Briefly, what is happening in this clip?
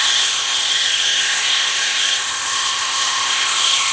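DeWalt 60V cordless circular saw cutting a straight line through a countertop, its blade running steadily under load for the whole stretch.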